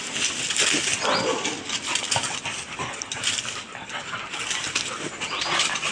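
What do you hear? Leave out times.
Dogs play-wrestling: irregular scuffling and scratching of paws over dirt and dry leaves.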